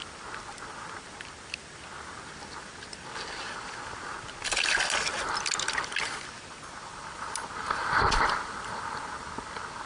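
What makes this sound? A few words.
fishing reel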